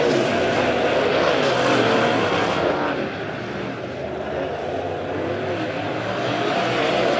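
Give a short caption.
Dirt-track modified race cars' V8 engines running around the oval.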